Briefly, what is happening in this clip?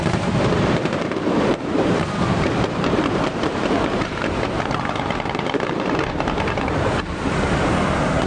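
Aerial fireworks show: a continuous, dense run of shell bursts and crackling, with many bangs overlapping one another.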